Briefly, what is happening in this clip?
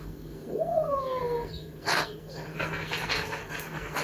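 Pet animal sounds.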